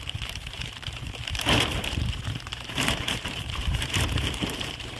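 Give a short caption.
Stones knocking against stone as they are picked up and set down, with rustling and crackling of plastic sheeting, over a low, uneven rumble of wind on the microphone.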